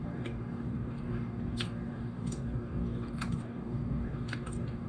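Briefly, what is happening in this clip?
A person chewing and sucking on candy with their mouth closed, with scattered wet mouth clicks and smacks over a faint steady low hum.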